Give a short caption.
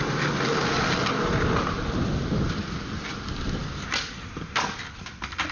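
Skateboard wheels rolling on asphalt, a continuous rumble, with many sharp clacks and slaps of the board against the ground.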